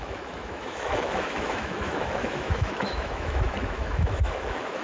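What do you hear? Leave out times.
River current flowing steadily.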